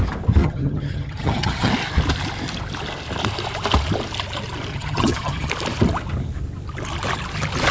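Water splashing and sloshing beside a small aluminium boat as a hooked Spanish mackerel thrashes at the surface, with irregular low thumps throughout.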